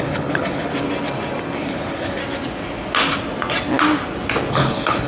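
Chef's knife chopping fresh chives on a cutting board: quick, light taps, then a few louder, sharper knocks and clinks from about two and a half seconds in.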